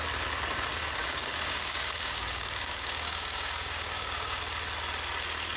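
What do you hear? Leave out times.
Reciprocating saw cutting through a bike fork's steerer tube, guided by an old stem.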